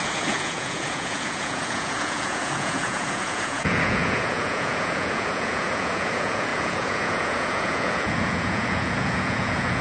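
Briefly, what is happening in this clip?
Rushing floodwater from a swollen creek.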